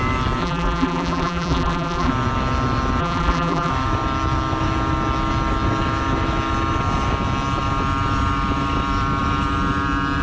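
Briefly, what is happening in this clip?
A 50cc moped engine running steadily at cruising speed under the rider, its pitch stepping up or down a few times, with wind rushing over the microphone.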